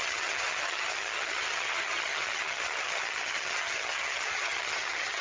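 Congregation applauding, a dense, steady clapping that holds throughout.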